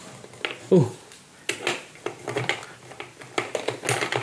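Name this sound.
plastic toy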